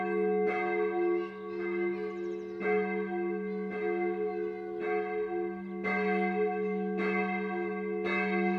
Stubenrauchstraße, Eichwalde, Deutschland - Evangelische Kirche
Evangelische Kirche, Zoom H4n, Geläut Sonntagsgottesdienst